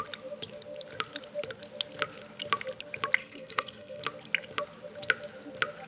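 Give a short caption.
Liquid dripping into liquid.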